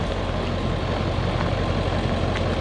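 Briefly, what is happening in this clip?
Pickup truck engine idling with a steady low hum.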